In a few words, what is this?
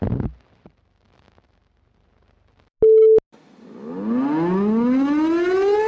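siren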